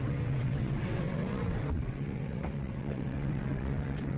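A car engine running at idle with a steady low hum, a heavy thump about two seconds in, and several lighter knocks and clicks after it, as from car doors and handling around the car.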